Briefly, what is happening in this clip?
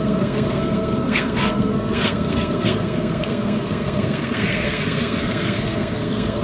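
Fish fillets sizzling in a hot oiled tray on a grill, with scattered clicks of a metal spatula against the tray, over a steady mechanical hum.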